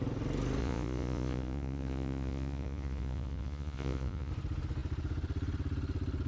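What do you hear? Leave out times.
Kawasaki ATV (four-wheeler) engine running while being ridden, its pitch rising and falling as the throttle is worked, with rattling from the machine over the ground.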